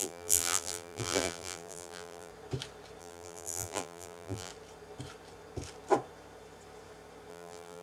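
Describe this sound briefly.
A metal utensil scraping, tapping and clinking against an aluminium cake pan and a glass bowl while buttered graham cracker crumbs are poured in and pressed into a base. The scrapes and clinks come irregularly.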